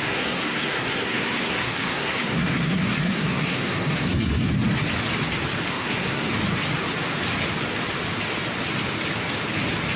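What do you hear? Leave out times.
Steady rain with low rolls of thunder.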